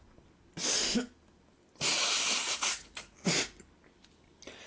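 A man coughing and clearing his throat in three bursts, the longest nearly a second long about two seconds in, after a drink of milk and pickle-juice Bloody Mary mix has gone up his nose.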